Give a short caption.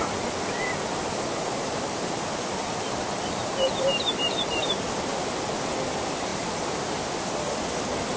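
Summer forest ambience: insects buzzing under a steady even rush of background noise. Small songbirds call over it.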